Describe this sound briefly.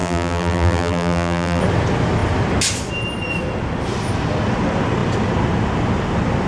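2009 Orion VII NG CNG transit bus's natural-gas engine pulling away from the curb and fading as the bus drives off down the street.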